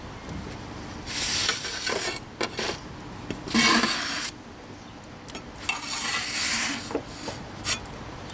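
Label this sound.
bread peel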